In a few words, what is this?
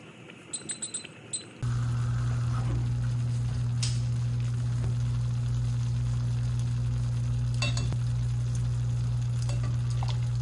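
kitchen appliance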